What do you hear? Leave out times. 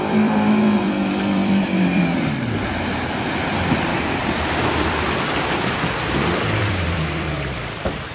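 A Maruti Gypsy's engine pulling at steady revs as it wades through deep floodwater.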